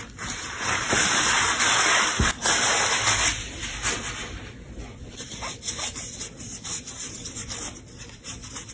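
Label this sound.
paper towel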